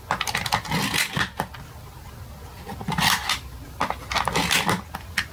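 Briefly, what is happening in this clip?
Hands handling a small plastic Li-ion cell charger with an 18650 cell in its slot: scattered light clicks and brief rubbing of plastic.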